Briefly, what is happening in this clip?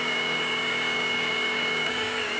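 Electric hydraulic torque-wrench pump starting abruptly and running under load as it builds pressure to drive an Enerpac S1500X square-drive hydraulic torque wrench up to its target torque. A steady high whine rides over the motor hum.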